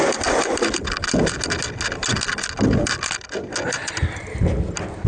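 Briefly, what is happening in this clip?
Wind rumbling over the microphone while a spinning reel is cranked against a heavy fish, with fine clicking from the reel.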